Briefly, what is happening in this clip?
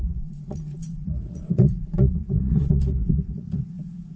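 A small motor hums steadily and low, with scattered clicks and knocks over it.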